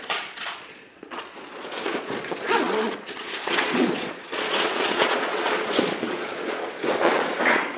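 Irregular rustling, scuffing and crinkling handling noises: a run of short rough sounds with no steady tone.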